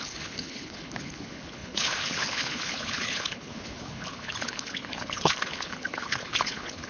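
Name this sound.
water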